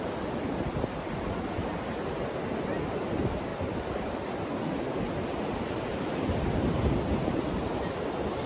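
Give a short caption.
Ocean surf breaking and washing up a sandy beach in a steady rush.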